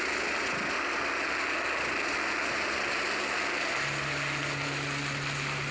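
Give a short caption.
Helicopter taking off: its engines and rotor run loud and steady as it lifts from the pad and climbs away overhead.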